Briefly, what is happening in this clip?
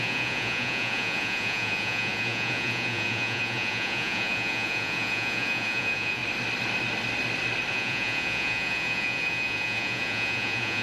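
Electric wood grooving machine running: a steady motor hum under a constant high whine from the spinning cutter.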